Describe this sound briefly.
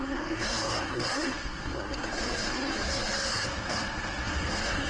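Onboard sound of a racing kart's engine running hard on a snow track, its pitch rising and falling over and over as the throttle is worked through the corners, over steady wind and track noise.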